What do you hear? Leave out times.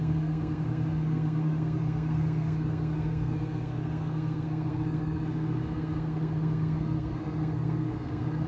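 Stationary Waratah double-deck electric train standing at the platform, its onboard equipment giving a steady low hum with two held tones.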